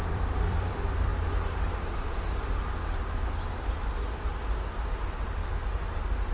all the mornings of the ... - feb 20 2013 wed
Maribor, Slovenia, 20 February 2013, ~08:00